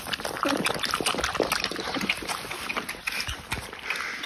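Several puppies lapping milk replacer from a shallow pan: a quick, irregular patter of small wet laps and slurps, thinning out near the end.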